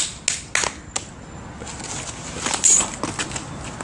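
Sharp hand claps from a two-person hand-clapping game: four quick claps in the first second or so, a little uneven. A short rustling scrape follows near three seconds in.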